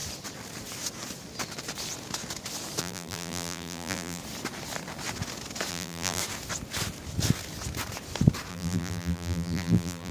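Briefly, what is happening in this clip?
Footsteps in snow.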